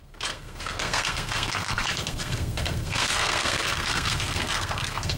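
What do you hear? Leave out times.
A fire being lit in a fireplace: paper crumpling and kindling crackling as the flames catch.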